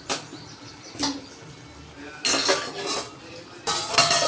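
Metal slotted spatula knocking against a kadhai three times, about a second apart. It then scrapes and stirs through chicken pieces in the pan in two longer spells in the second half.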